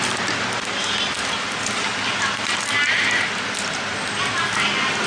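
Pad thai being cooked at a street stall: a steady frying sizzle with repeated sharp clinks of metal utensils, and voices in the background.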